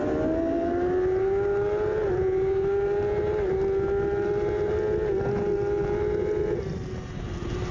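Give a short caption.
Kawasaki inline-four superbike engine at race pace, heard onboard.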